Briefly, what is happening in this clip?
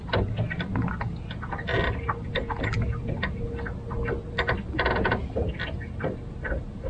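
Small waves slapping against a fishing boat's hull: irregular ticks and light splashes over a low rumble, with a faint steady hum through most of it.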